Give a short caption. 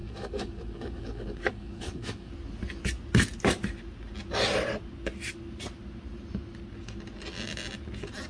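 A coin scratching the coating off a paper scratch-off lottery ticket, in repeated short scraping strokes with pauses between.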